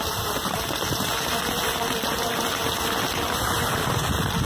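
Steady, gritty hiss and crunch of travel along a packed snow trail.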